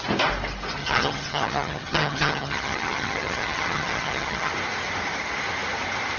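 Hailstorm: a patter of separate hailstone knocks, then, from about three seconds in, a steady dense hiss of hail pelting down on water and paving.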